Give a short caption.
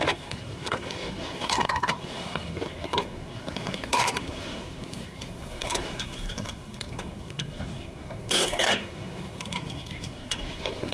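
Crinkling and rustling of hot cocoa packets being opened and emptied into a cup, mixed with scrapes and clinks of a metal cookpot, in a run of irregular sharp crackles.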